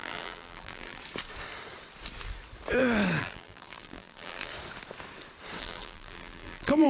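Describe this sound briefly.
Footsteps sloshing and rustling through wet, flooded leaf litter and brush, with light rain falling.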